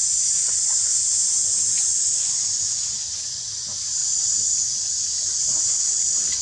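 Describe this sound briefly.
Steady high-pitched drone of insects such as cicadas or crickets, with a low rumble underneath.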